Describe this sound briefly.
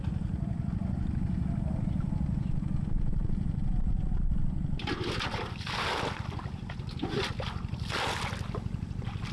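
Water splashing and sloshing in several bursts.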